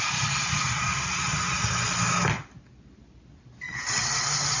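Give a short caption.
Lego Power Functions L motor and its gear train in an RC car, whining steadily in bursts as the throttle is applied and released.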